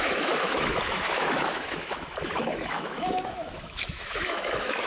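Double-bladed kayak paddle dipping and pulling through river water in repeated strokes, the blades splashing and water swishing past the hull.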